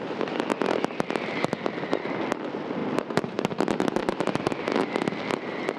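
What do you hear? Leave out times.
Aerial fireworks display: a dense, unbroken barrage of shell bursts, bangs and crackling.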